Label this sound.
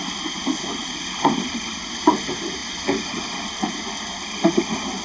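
footsteps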